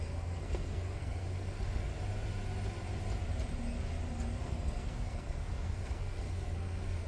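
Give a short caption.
Articulated rock truck's diesel engine running steadily while driving, a constant low drone heard from inside the cab. One sharp click sounds late on.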